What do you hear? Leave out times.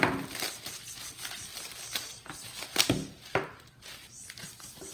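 Thin plastic packaging crinkling and rustling in irregular sharp crackles as hands unwrap a power cord and pull a rice cooker out of a plastic bag.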